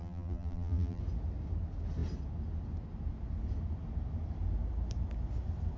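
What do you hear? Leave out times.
Steady low rumble of road and engine noise heard inside a car's cabin while driving on a freeway.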